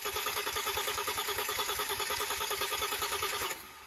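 Audi 2.7-litre twin-turbo V6 being cranked over by its starter motor without firing, with a compression gauge fitted to one cylinder for a compression test. It makes a steady, rhythmic chugging and stops abruptly near the end.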